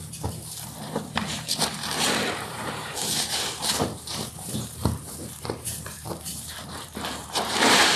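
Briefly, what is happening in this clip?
Hands squeezing soap-soaked sponges in thick suds: wet squelching and fine crackling of foam bubbles.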